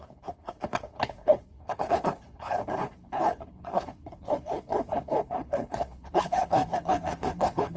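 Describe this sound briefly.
Hands rubbing and squeezing filled latex balloons, a rapid run of rubbing and scraping strokes against the rubber.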